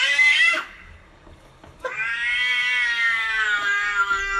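A cat yowling: a call that rises sharply in pitch and breaks off about a second in, then after a short pause a long, drawn-out yowl from about two seconds in.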